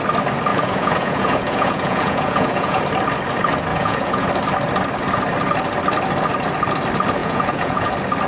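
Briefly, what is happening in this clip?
Engine of a tracked rice-harvesting machine running steadily at idle, with a fast, even clatter.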